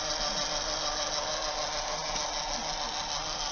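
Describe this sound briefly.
Small electric motor of a homemade model locomotive running steadily, turning its plastic wheels through wooden-stick connecting rods, with a constant mechanical buzz.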